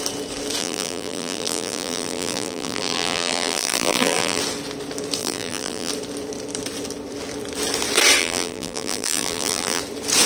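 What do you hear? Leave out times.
Packing tape pulled off a handheld tape dispenser in a few short, loud rips.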